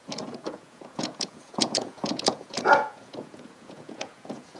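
Light metal clicks and knocks from a paintless-dent-repair mini lifter (glue puller) being handled and its height adjusted as it is set over a glue tab on a car body panel, with one brief louder sound about three seconds in.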